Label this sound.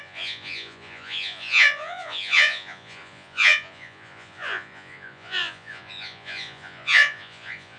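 parrot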